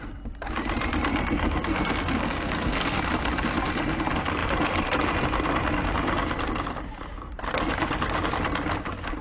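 Lofrans X2 vertical electric anchor windlass running under power, its motor and gearbox whining steadily as the chain feeds over the gypsy. The motor stops briefly under half a second in and again about six and a half seconds in before restarting.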